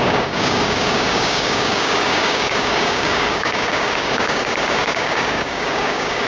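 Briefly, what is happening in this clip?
Steady hiss of noise, like static or rain.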